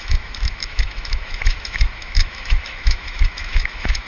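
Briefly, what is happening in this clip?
Running footfalls jolting a body-worn GoPro camera.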